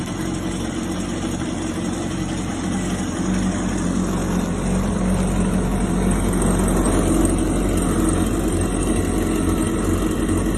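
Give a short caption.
Kawasaki STX-15F jet ski's four-cylinder four-stroke engine idling steadily on a garden flush hose, heard up close inside the open hull. It is being run as a leak test for water entering the hull through the exhaust couplers.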